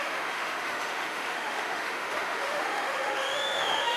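Large crowd applauding steadily in a standing ovation, with a long, high held whistle rising above the clapping near the end.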